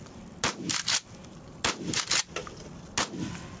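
An H&R/NEF Pardner Pump Protector 12-gauge pump-action shotgun firing 00 buckshot: three shots about a second and a quarter apart. Between them comes the clack-clack of the pump being racked to chamber the next shell.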